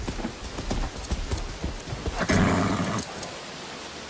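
A horse's hooves clip-clopping, an irregular run of knocks, with a louder sound lasting about half a second about two and a half seconds in.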